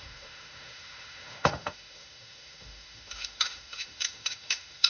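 Fish-sauce glaze sizzling faintly in a wok under fried chicken wings. One sharp knock about 1.5 s in, then a run of light clicks and taps of a spatula and tongs against the wok and bowl in the second half.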